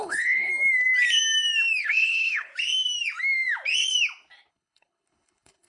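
A child screaming in play: one long, very high-pitched shriek, then about five shorter ones, each dropping in pitch as it ends. The screams stop about four and a half seconds in, and silence follows.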